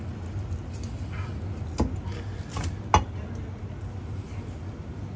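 A cleaver knocks twice on a wooden cutting board, about two seconds in and again a second later, the second knock louder, while a cooked chicken leg is cut along the bone. A steady low hum runs underneath.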